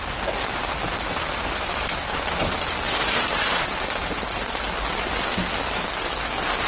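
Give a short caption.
Steady rain falling on the tent, with several sharp knocks and thumps of gear being handled and set down.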